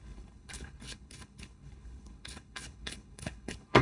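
Tarot cards being shuffled by hand: a run of short, irregular card flicks and slides.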